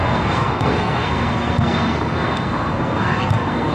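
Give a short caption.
Low, steady background noise of a beach volleyball venue: distant crowd and outdoor sound.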